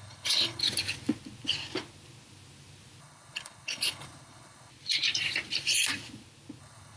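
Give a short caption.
Paper rustling and crinkling as a folded instruction leaflet is unfolded and handled in latex-gloved hands, in several short bursts.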